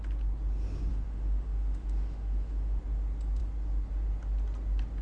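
Scattered faint clicks of a computer mouse and keyboard as text is copied and pasted, over a steady low hum.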